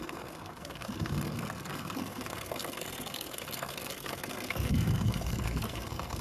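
Thin stream of water from a wall tap running into a plastic bucket. Low rumbles come about half a second in and, louder, around four and a half seconds in.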